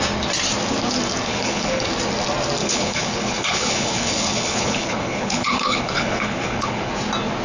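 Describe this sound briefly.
Steady faint sizzling from a teppanyaki griddle.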